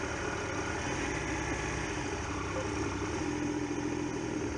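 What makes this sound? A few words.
motorcycle engine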